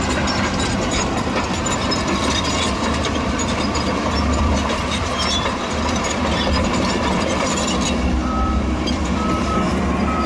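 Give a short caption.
Heavy diesel earthmoving machinery running steadily: dump truck and bulldozer engines.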